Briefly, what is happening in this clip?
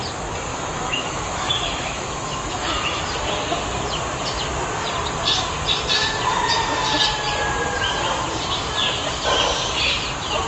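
Hens clucking in short calls, with small birds chirping over a steady outdoor background.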